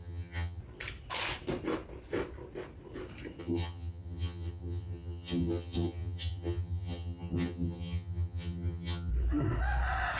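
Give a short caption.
Eating sounds, crunching, chewing and lip-smacking, from a meal of raw vegetables and fried salted fish eaten by hand.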